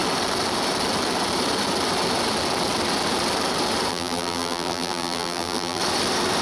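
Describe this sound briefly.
Steady aircraft engine noise heard from inside the aircraft filming from above: a constant drone with rushing air and a hiss, unchanging in level.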